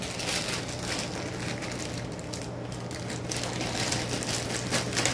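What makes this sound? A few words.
plastic packaging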